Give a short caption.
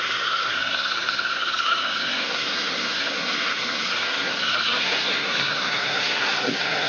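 Electric rotary polisher with a foam pad running steadily while it buffs cutting compound into a painted fibreglass engine shroud, its motor whine wavering up and down as it is pressed into the panel.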